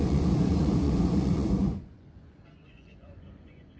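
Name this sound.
balloon burner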